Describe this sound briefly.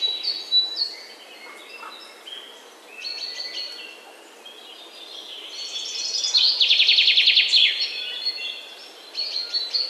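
Songbirds singing.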